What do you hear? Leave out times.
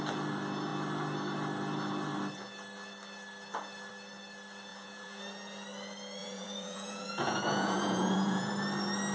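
Gorenje front-loading washing machine running with its drum turning in water.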